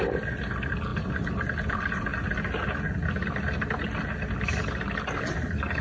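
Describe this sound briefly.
Mr. Coffee Iced and Hot single-serve coffee maker brewing: coffee trickling and pouring into a tumbler of ice over the machine's steady hum, with a few short pops.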